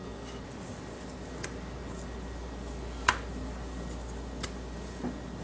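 Three short, sharp clicks, the loudest about halfway, and a softer knock near the end, from a cookie cutter being pressed through puff pastry dough against the countertop.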